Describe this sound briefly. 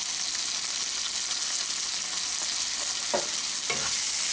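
Chopped tomato, onion and green chilli sizzling in hot refined oil in a non-stick kadai, a steady hiss.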